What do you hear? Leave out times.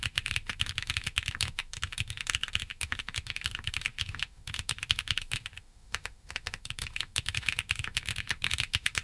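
Continuous fast typing on a Geon Frog Mini keyboard with Kailh Pixel L box switches, an aluminium plate and Poron foam: a dense clatter of keystrokes.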